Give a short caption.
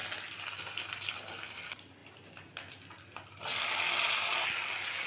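Chopped onion, tomato and garlic sizzling in hot oil in an aluminium kadai, with a steel spoon stirring and scraping the pan.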